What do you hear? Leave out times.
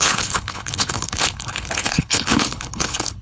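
Plastic wrapper of a Panini Chronicles football card pack being torn open and crinkled by hand.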